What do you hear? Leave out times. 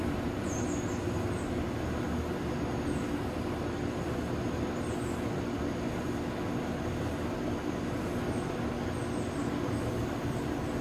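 A steady low mechanical hum.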